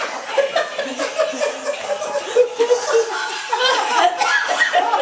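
Laughter and chuckling, with some talk mixed in.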